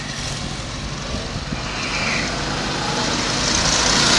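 Go-kart engines running on the track, their drone and hiss growing louder in the second half as a kart approaches.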